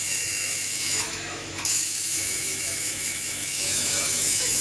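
Coil tattoo machine buzzing steadily as the needle works ink into the skin of a forearm.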